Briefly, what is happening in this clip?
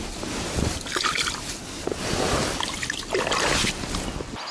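Water sloshing and splashing, with two sharp splashes, as a freshly caught roach is put into the river at the bank.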